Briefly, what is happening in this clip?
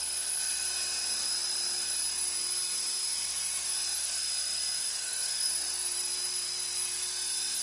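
A radio-controlled model helicopter hovering, its motor and rotor running steadily with a high-pitched whine.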